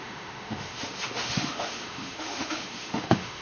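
A cardboard shoebox being wiped with tissue and tipped up on newspaper: scattered rustling and soft knocks, with one sharp knock about three seconds in.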